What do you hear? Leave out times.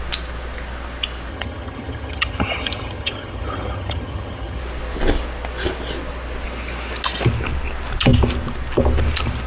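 Eating sounds close to a microphone: chewing mouthfuls of pork kimchi stew and rice, with scattered light clicks of chopsticks and a spoon against the dishes.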